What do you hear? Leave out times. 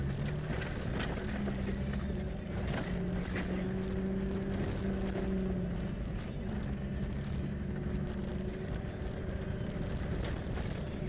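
Engine of a 4x4 running at low revs, heard from inside the cab while driving a rough dirt track, its note stepping up and down. Sharp knocks and rattles come through as the vehicle goes over bumps.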